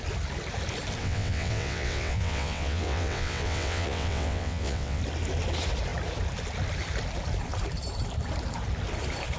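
Wind buffeting the microphone over small bay waves lapping at the shoreline, with a brief thump about two and a half seconds in.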